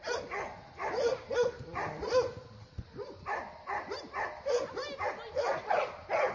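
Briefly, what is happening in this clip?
A pack of dogs barking and yipping over one another without a break, the excited calls of many dogs greeting a person.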